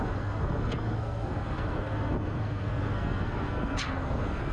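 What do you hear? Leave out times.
Recovery vehicle's engine running steadily while pulling on a taut tow rope, its low hum swelling and easing. Scattered sharp ticks sound over it.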